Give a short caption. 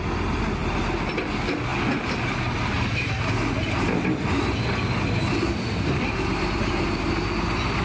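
Heavy diesel dump truck running as it moves slowly on a slick, muddy road. Its engine rumbles steadily.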